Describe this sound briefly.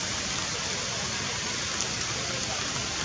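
Steady hiss of heavy rain falling on forest leaves, even and unbroken, with a few faint ticks.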